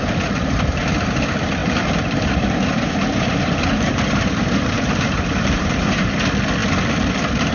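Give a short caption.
Kubota rice combine harvester running steadily while cutting a rice crop.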